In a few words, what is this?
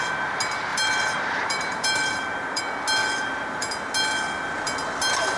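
crossing bell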